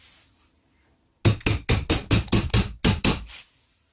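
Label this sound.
hammer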